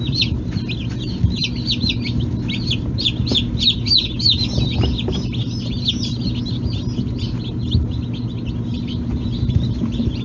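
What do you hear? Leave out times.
Newly hatched chicks peeping in a brooder.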